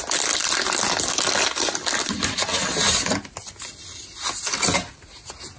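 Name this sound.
plastic packaging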